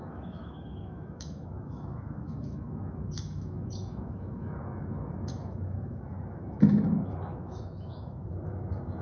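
Garden ambience: a steady low rumble with birds chirping now and then. A single dull thump stands out about seven seconds in.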